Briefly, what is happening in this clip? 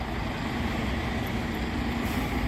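Street traffic on a wet road: a steady hiss with the low hum of a nearby bus engine, growing slightly louder.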